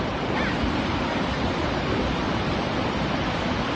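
Steady roar of Niagara's American Falls, water pouring onto the rocks at its base and churning in the river below.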